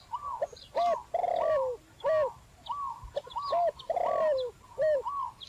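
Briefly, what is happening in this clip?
Doves cooing: spotted dove, red collared dove and zebra dove calls mixed together, repeated coos over and over.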